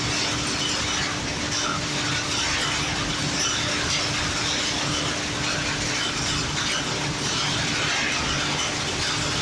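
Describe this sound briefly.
Lintec CSD 3000 asphalt mixing plant running in production: a loud, steady machinery noise with a constant hum underneath.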